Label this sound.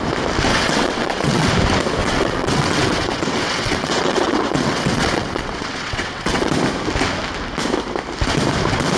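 fireworks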